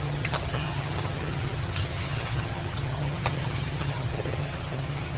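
Insect chirping: short trains of rapid high pulses repeating about every second, over a steady low rumble. A few faint sharp clicks come about half a second, two seconds and three and a half seconds in.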